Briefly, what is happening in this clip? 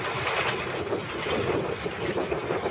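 A John Deere 535 round baler running under tractor power, with a steady mechanical clatter over the tractor engine's running.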